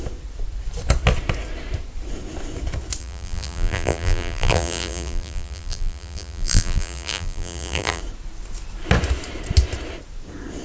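Scissors snipping strong double-sided tape while the tape is pulled from its roll and pressed onto paper card: scattered sharp clicks with soft rustling between them, the loudest click a little past halfway.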